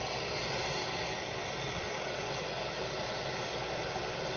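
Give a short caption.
Handheld hair dryer blowing steadily, drying fresh homemade egg noodles.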